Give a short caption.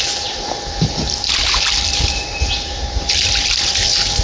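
Water poured from a plastic jug splashing and trickling onto a freshly sawn timber slab, in uneven splashes.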